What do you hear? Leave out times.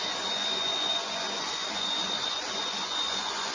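Cordless drill running at a steady speed with a soft buffing pad pressed against the inside of a wooden bowl, a steady whine over the whirr.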